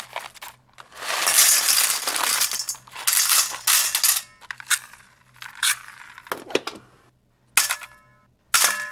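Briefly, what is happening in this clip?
Kitchen handling sounds: rustling and clattering of items with metallic clanks.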